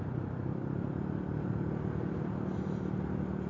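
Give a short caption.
Motorcycle on the move.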